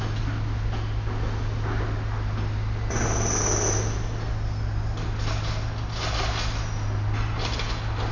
Lok n Store Building plot, The river Kennet, Reading Berkshire, UK - Construction sounds of 119 riverside flats being built
This is another recording of the building work going on across the river from me, completion is due to be Autumn 2019, I will have been driven insane by then...Sony M10 Boundary Array.
9 August 2018